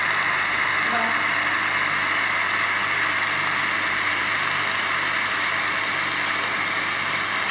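A 500 W handheld fiber laser welding machine running while it welds 3 mm stainless steel: a steady hiss with a low hum under it. Just before the end a louder rushing noise with low thumps starts.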